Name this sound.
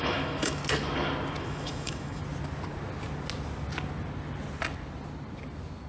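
motorcycle center stand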